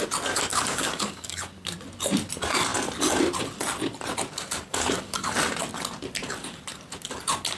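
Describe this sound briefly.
Two people chewing and crunching crisp papad (poppadoms), with many quick, irregular crunches.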